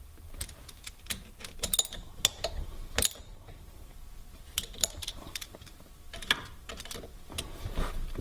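Hand tools working the shifter's mounting bolts: scattered metal clicks and clinks as the bolts are snugged down by hand with a socket and extension, then a socket ratchet clicking rapidly near the end.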